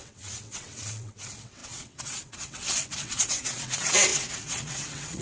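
A car tyre being worked by hand onto a steel wheel rim: rubber rubbing and scraping, with scattered clicks and knocks.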